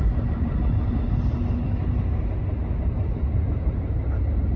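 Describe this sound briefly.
Steady low rumble of a passing vehicle.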